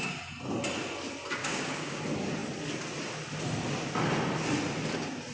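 Hand pallet truck loaded with stacked brick pallets rolling over a concrete floor: a rumbling rattle of its wheels and the pallets, getting louder about four seconds in.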